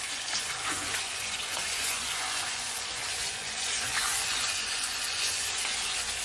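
Chicken pieces frying in a pan of caramelized brown-sugar sauce over raised heat, a steady sizzle with a few faint clicks as they are stirred.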